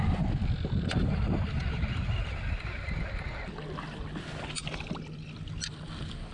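Wind and water noise around a small fishing boat on choppy water, with four sharp clicks. A low steady hum starts about halfway through and runs to near the end.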